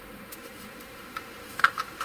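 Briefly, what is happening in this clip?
Hobby knife blade scraping and twisting in a small hole in a plastic model hull, reaming it out to fit a magnet.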